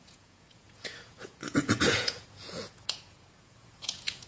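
Small pieces of plastic bottle handled and bent by hand: scattered light clicks and crinkles, with one louder rough burst about two seconds in.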